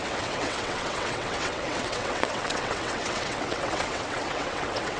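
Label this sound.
rain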